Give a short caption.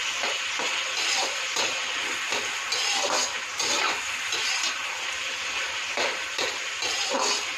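Chicken, capsicum and sweet corn sizzling in a large wok while a spatula stirs and tosses them. Irregular scrapes and knocks of the spatula against the pan come through over the steady hiss of the frying.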